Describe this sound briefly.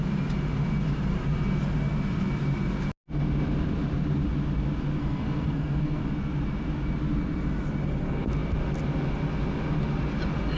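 Steady low hum of a café's room tone.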